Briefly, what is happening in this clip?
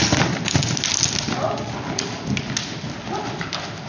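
A horse's hooves thudding on arena sand as it lands from a low crossrail jump and canters on.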